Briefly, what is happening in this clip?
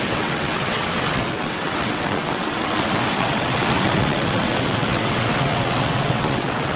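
Steady road traffic noise: cars, taxis and motorbikes passing on a busy street, a continuous hiss of engines and tyres.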